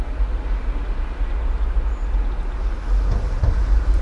all the mornings of the ... - jan 14 2013 mon
Maribor, Slovenia, 14 January 2013, 08:48